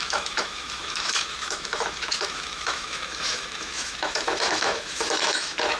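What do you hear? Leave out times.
Dog nosing and pawing a plastic treat puzzle: irregular clicks and clatter of hard plastic lids and pieces, knocking against the board and the wooden floor.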